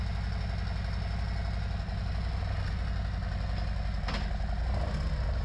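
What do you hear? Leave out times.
Harley-Davidson Road Glide's V-twin engine idling steadily, just after starting.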